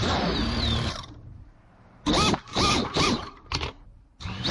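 FPV quadcopter's brushless motors heard from its onboard camera while the quad is down on a concrete floor: after a first whir, the motors give four short blips, each rising in pitch, then near the end spool up into a steady whine as it lifts off.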